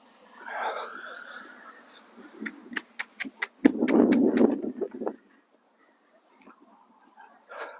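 A quick run of about nine sharp tongue clicks, a few a second, driving the horse forward. They overlap a noisy rush lasting about a second and a half.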